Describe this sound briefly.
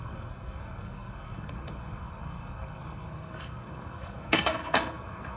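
Metal tools and engine parts clinking as they are handled on a cluttered workbench.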